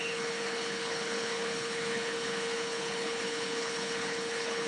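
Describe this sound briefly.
Spindle of a DIY CNC milling machine running at a steady 12,000 rpm with a Holex 6 mm four-flute solid-carbide end mill: a constant hum with a strong single tone over a hiss.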